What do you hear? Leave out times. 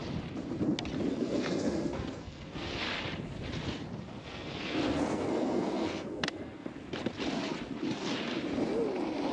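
Wind rushing over the microphone of a camera carried by a following snowboarder, with snowboard edges scraping over packed snow in surges as the riders turn.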